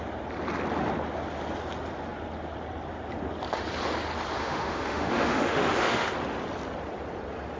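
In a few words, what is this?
ambient noise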